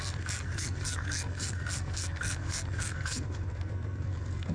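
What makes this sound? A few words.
fishing reel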